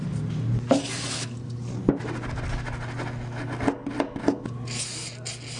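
A brake caliper slide pin being scrubbed with a wire brush in quick, even strokes, with a few knocks of parts being handled. About five seconds in, brake cleaner sprays onto the pin with a loud hiss.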